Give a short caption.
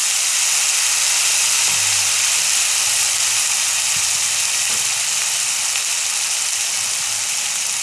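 Water-thinned spice paste sizzling loudly in hot mustard oil with fried onions as it is stirred in a kadai. The paste is garlic-ginger paste, Kashmiri red chilli and ground spices.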